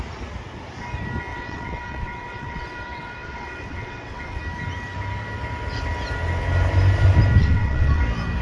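Tram level crossing warning alarm starting about half a second in, a steady high tone with several pitches together, while a tram approaches. A low rumble swells near the end.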